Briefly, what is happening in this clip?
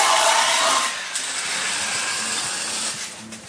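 Hand-held plasma cutter cutting through the steel frame rail of a Chevy S10 front clip.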